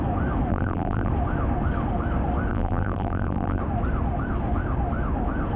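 Police cruiser siren in a fast yelp, rising and falling about three times a second without a break, over steady road and engine rumble at pursuit speed.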